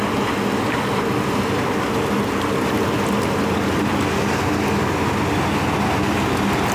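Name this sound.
tugboat engine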